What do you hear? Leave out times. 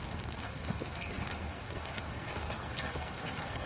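Filly's hooves beating on arena sand at a lope, an irregular run of soft hoofbeats.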